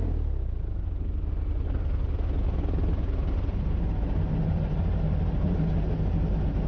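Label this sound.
airboat engine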